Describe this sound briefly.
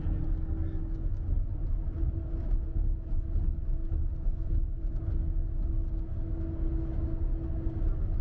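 Inside a Scania coach cruising on the road: a steady low engine and tyre rumble.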